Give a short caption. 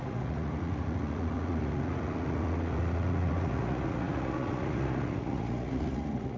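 Hino M10U engine of a 1994 Blue Ribbon bus pulling under acceleration, heard from inside the cabin.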